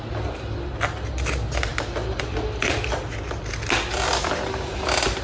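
Thread snips cutting sewing threads at the needle of a double-needle sewing machine: a scatter of light clicks with two sharper snips about two and a half and four seconds in, over a low steady hum.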